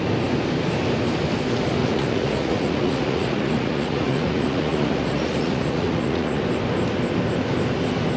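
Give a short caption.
Low, steady drone of the bulk carrier Federal Kumano's engine as the ship approaches.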